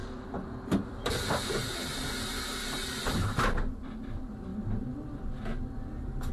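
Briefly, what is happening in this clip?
Trolleybus heard from the driver's cab: a steady electric hum.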